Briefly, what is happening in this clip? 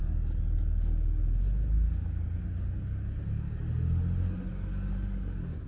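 City street traffic: a motor vehicle's engine rumbling close by.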